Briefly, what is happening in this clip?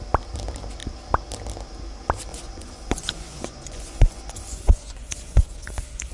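Fingertips and fingernails tapping on a hard floor in quick, irregular clicks.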